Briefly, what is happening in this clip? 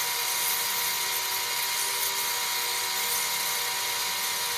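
A small electric power tool's motor running with a steady whine.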